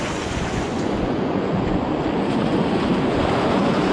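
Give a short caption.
Whitewater rapids rushing around a kayak, heard through an action camera's microphone with wind noise on it. The rushing changes its character abruptly several times.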